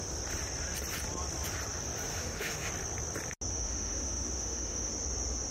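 Steady high-pitched drone of an insect chorus in the bush. Footsteps crunch in leaf litter during the first half, then the sound breaks off for an instant at a cut about halfway through, after which only the insect drone continues over a low rumble.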